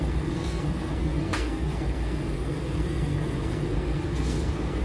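Automatic taftoon bread machine running: a steady low mechanical rumble, with one sharp click about one and a half seconds in.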